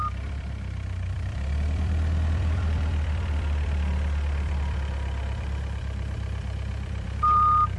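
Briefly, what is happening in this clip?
Doosan DX55WA wheeled excavator's diesel engine running steadily.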